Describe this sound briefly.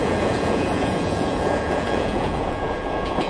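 Lead CSX locomotive's air horn sounding the grade-crossing signal, long, long, short, long, over the steady ringing of the crossing bell.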